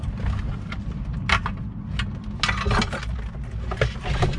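Plastic clicks and rattles from a radio wiring harness and its connectors being handled against the head unit's housing, in a few short clusters: about one and a half seconds in, around three seconds, and again near the end.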